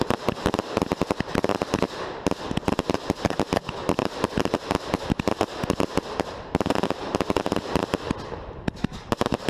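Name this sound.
fireworks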